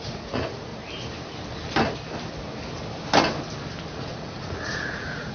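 Wooden spatula stirring a thick urad dal and ghee mixture in a steel pan, knocking against the pan three times about a second and a half apart, the third knock the loudest. A faint chirping call near the end.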